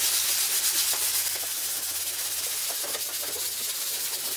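80-grit sandpaper wrapped around a small block, rubbed by hand over the plastic screen of an LCD monitor in fast back-and-forth sanding strokes: a steady scratchy hiss with a quick stroke rhythm.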